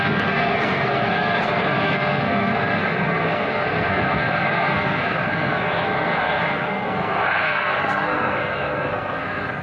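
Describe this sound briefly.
Air ambulance helicopter flying low overhead.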